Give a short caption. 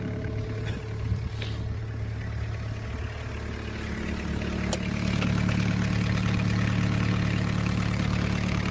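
Hitachi ZX-30 mini excavator's diesel engine running.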